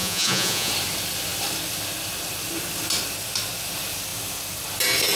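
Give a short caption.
Lauki kofta (bottle-gourd and gram-flour balls) deep-frying in a kadhai of oil, a steady sizzle. Over it come short scrapes and clinks of a slotted spatula against the pan as the fried balls are lifted out.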